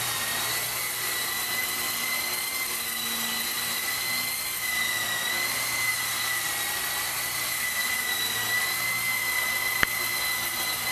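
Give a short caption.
E-flite CX3 Huey coaxial micro RC helicopter in flight: a steady high electric-motor whine over rotor hiss.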